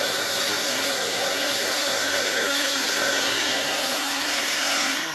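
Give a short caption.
Electric food chopper motor running in two pulses.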